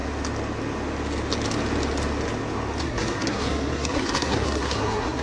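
Steady low mechanical hum, with faint light rustling and crinkling as a folded disposable face mask is handled.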